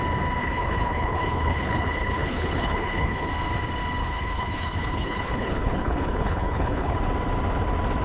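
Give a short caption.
Seahawk helicopter running, a loud steady rotor and engine din with a strong low rumble.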